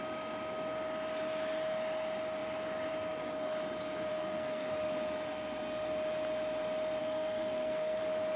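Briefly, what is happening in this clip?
Evotools One Epto 18V cordless wet-dry vacuum running steadily: a constant high motor whine over the rush of air through the hose.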